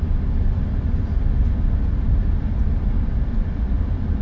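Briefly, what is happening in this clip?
Steady low rumble and air hiss inside an Airbus A330 cockpit during pushback from the gate, with the engines not yet started.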